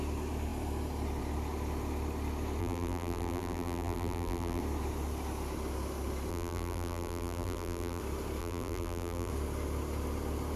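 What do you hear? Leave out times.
Tractor-driven grain thresher running steadily under load, powered by the tractor's diesel engine, a constant, even machine hum.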